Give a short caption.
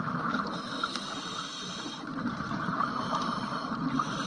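Scuba diver's regulator breathing underwater.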